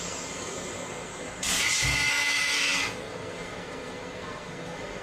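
M7 commuter railcar's stainless-steel toilet flushing: a loud whoosh with a thud and a whistling note, lasting about a second and a half and starting under one and a half seconds in, over the steady rumble of the train. A fresh hiss starts right at the end.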